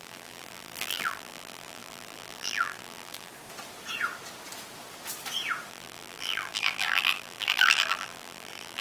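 Cockatiel calls: short whistles that slide down in pitch, about one every second or so, then louder, busier chirping and chatter in the last few seconds. The bird is calling back at recordings of its own voice played from a computer, so some of the calls come from the computer.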